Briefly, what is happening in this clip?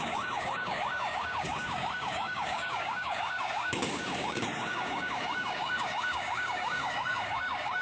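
Fireworks display: many whistling fireworks shrieking at once in a dense, unbroken chorus of gliding whistles.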